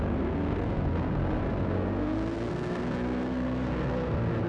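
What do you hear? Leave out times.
A 250 cc motocross bike's engine, heard close up from on board, revving hard and easing off over and over as the rider accelerates, shifts and brakes around the track. It is very loud, with wind rush over it.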